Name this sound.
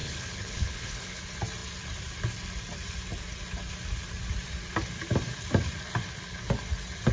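frying vegetables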